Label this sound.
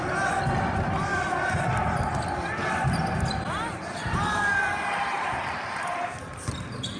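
basketball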